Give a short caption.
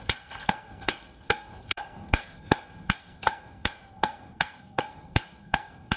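Hand hammer forging a red-hot leaf-spring steel blade on a steel post anvil.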